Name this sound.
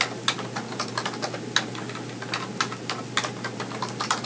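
keyboard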